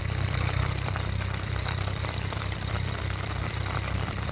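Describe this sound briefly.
Swaraj 963 FE tractor's diesel engine running steadily under load as it puddles a flooded rice paddy on cage wheels, growing gradually louder as it comes closer. An even hiss of rain lies over the engine.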